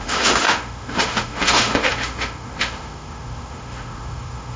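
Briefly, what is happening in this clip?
Handling noises from hands-on repair work with tools and parts.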